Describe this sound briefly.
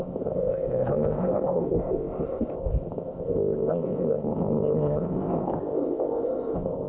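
Muffled underwater noise of a scuba dive recorded through a camera housing.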